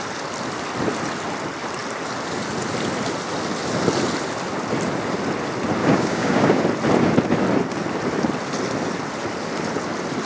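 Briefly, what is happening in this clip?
Wind buffeting the microphone over choppy river water lapping.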